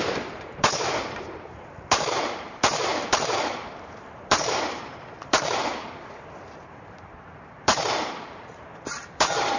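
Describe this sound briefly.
Semi-automatic pistol firing during a USPSA Production stage run: about twenty sharp shots, mostly in quick pairs, each trailing off in an echo.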